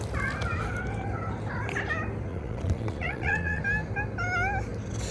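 Domestic cat meowing twice, two drawn-out wavering meows one after the other.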